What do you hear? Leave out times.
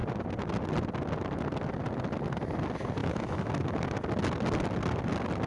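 Wind buffeting the microphone and steady road noise from a car driving at speed on a highway, with the camera held out at the car's side window.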